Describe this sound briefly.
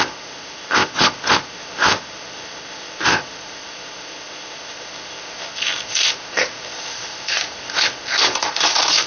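Packard 'Butler' wallbox's selector knob being turned by hand, its title drum clicking from one selection to the next: single sharp clicks, irregularly spaced.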